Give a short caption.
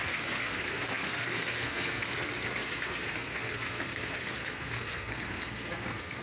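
A large congregation applauding.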